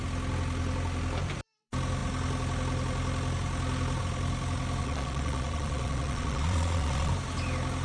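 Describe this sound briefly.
Engine idling steadily, with one unchanging pitch.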